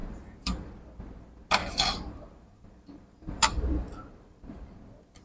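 A handful of light, separate clicks and taps as tools and flex-cable connectors are worked inside an opened MacBook Pro, one every second or two, with a small cluster about one and a half seconds in.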